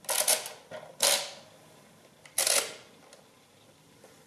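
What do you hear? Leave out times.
Contex A mechanical adding machines being cleared.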